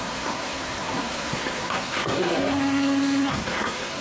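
A small electric motor whirring steadily for just over a second, starting and stopping with soft clicks, most likely a camcorder's zoom motor zooming in.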